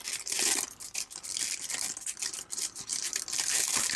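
Thin clear plastic bag crinkling and rustling as it is handled and opened, with a run of short crackles and a louder crackle about four seconds in.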